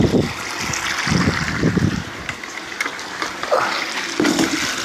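Water running steadily through a Gold Cube concentrator and splashing back into its recirculating tub, an even hiss, with a few light knocks in the second half.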